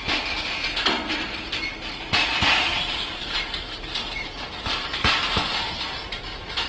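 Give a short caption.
Metal wheeled kinetic sound machine rolling and tipping over wet paving slabs on its cable, its frame clattering and scraping on the stone in an irregular rattle with sharp knocks now and then.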